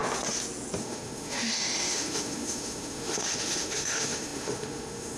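Camera handling noise: a few sharp knocks and clicks, and a short hiss about one and a half seconds in.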